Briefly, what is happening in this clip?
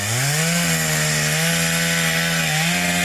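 Two-stroke chainsaw felling a pine tree.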